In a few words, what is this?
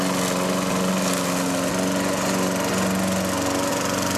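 lawn mower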